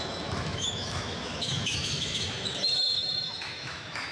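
Basketball game on a hardwood court: sneakers squeaking on the floor, loudest in the middle of the stretch, with a ball bouncing, in a large gym.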